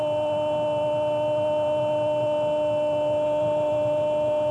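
Football commentator's long "goooool" cry, held on one steady, unbroken high note.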